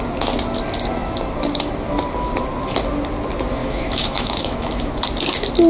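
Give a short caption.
Crinkling and clicking of a plastic surprise egg and its torn plastic wrap being handled and twisted open.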